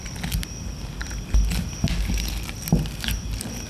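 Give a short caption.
Silicone spatula mashing and spreading blocks of cream cheese in a glass bowl: irregular soft scrapes and small taps against the glass.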